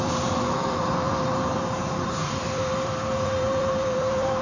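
Automatic car wash tunnel running: a steady rumble of water spray and machinery with a constant hum, heard through the viewing-window glass.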